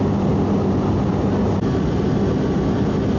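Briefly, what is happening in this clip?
Steady drone of an airliner's engines and rushing airflow heard inside the passenger cabin during the approach for landing.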